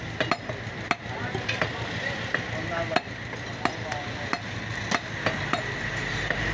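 A butcher's blade knocking against a wooden stump chopping block while cutting beef into chunks: sharp knocks roughly every half second to second. A low rumble swells near the end.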